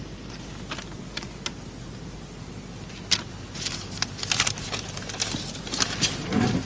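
A sheet of paper handled and passed between hands: scattered light clicks and rustles, sparse at first and busiest from about three seconds in.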